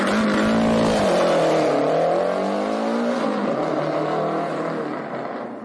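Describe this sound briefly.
A rally car's engine revving hard and changing gear, its pitch repeatedly climbing and dropping.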